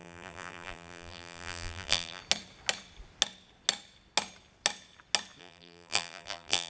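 Hammer striking a metal fitting on a concrete electricity pole: about a dozen ringing blows, roughly two a second, starting a little over one and a half seconds in. The fitting is being driven into a mounting hole that is a bit too small, which the electrician puts down to an old-style pole not made to standard.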